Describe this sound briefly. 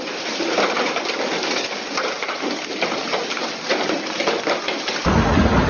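Hailstorm: hail and heavy rain pouring down in a dense, steady hiss.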